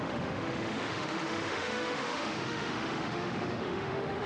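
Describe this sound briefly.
Several dirt-track stock car engines running hard around the oval: a continuous drone, with engine notes rising and falling as the cars pass.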